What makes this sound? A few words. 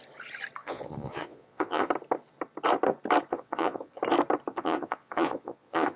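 can opener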